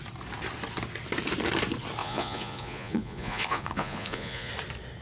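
Paper and old candy wrappers rustling and crinkling as they are handled and shuffled, with irregular sharp crackles, the loudest about one and a half seconds in.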